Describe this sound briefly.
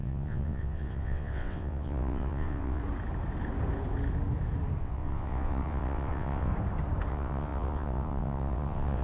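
Steady wind noise on the microphone of a moving electric scooter, with city street traffic mixed in.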